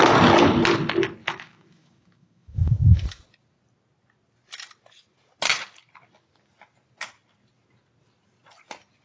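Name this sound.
pistol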